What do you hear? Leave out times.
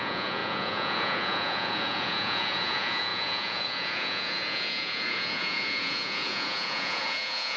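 Boeing 747-300 on final approach.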